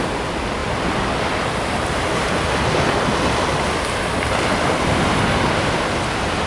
淡水, Tamsui District, New Taipei City - the waves
On the beach, Sound of the waves
Zoom H2n MS+XY
New Taipei City, Taiwan